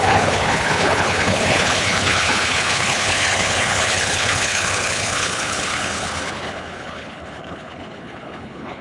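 A train running by loud and close, with a steady engine-like drone, then receding and fading away about six seconds in.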